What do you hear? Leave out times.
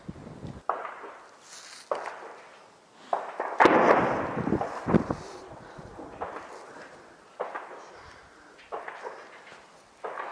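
Distant gunfire.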